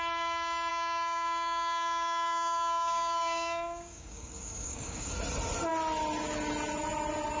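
Indian Railways train horn: one long steady blast of about four and a half seconds. Then the rumble of the approaching train rises, and a second long blast starts about five and a half seconds in, slightly lower and falling a little in pitch.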